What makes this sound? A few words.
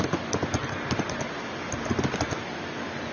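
keyboard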